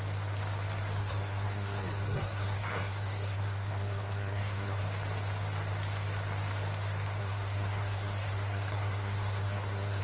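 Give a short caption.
Diced onions and chunks of lamb liver sizzling steadily in hot oil in a frying pan, with a steady low hum underneath and a couple of faint pops.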